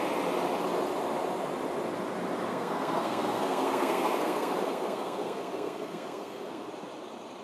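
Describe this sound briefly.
Kashima Rinkai Railway 6000 series diesel railcar pulling out of a station.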